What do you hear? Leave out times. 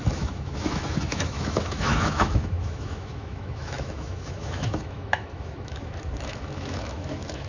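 Hands unpacking a cardboard box: a few soft knocks of the cardboard lid and inner boxes, with tissue paper and plastic wrapping rustling and crinkling.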